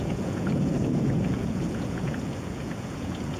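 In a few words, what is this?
thunderstorm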